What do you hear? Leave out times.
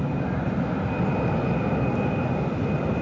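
Four turbofan engines of a C-17 Globemaster III jet transport passing low overhead: a loud steady rush with a high whine that slowly falls in pitch.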